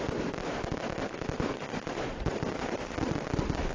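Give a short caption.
Firecracker strings and fireworks going off in a dense, unbroken barrage of rapid bangs and crackles.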